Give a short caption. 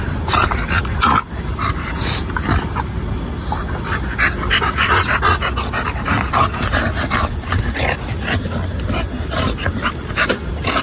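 Pit bull-type dogs fighting at close range: a busy run of short, sharp dog noises.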